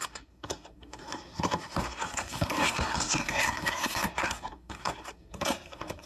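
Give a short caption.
Cardboard trading-card blaster boxes and plastic-wrapped card packs being handled and set down, giving irregular taps, clicks and light knocks.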